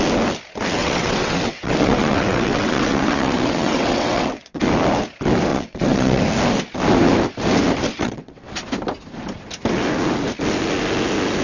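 Electric demolition hammer chiselling up a concrete floor screed, hammering loudly in long runs broken by short pauses as the trigger is let off, with a burst of quick stop-start strikes in the middle.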